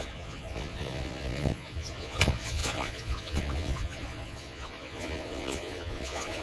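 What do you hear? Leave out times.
Shallow water sloshing and splashing as a Komodo dragon shakes and bites an eel at the water's edge, with scattered sharp splashes.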